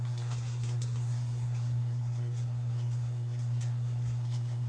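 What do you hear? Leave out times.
A steady low hum, with faint clicks and rustles from hair being sectioned and wrapped on a clamp curling iron.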